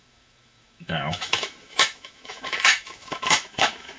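Plastic DVD cases being handled, giving a handful of sharp clicks and snaps in the last two seconds, the loudest near the middle of them.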